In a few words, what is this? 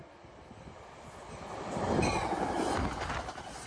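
train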